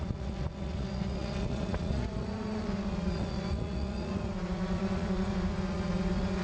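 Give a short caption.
DJI Phantom quadcopter's motors and propellers droning steadily, heard from the camera on board. The pitch wavers slightly as the motors adjust, over a low rumble.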